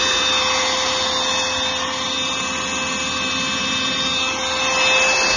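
Handheld cordless vacuum cleaner switched on: its motor spins up within a fraction of a second to a steady high whine over rushing air. The sound grows louder near the end.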